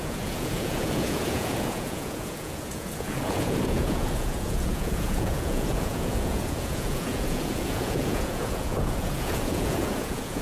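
Steady rain with rolling thunder. A low rumble swells about four seconds in and again around nine seconds in.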